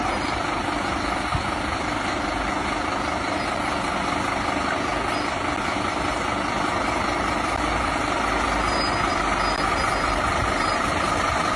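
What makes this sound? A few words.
fire engine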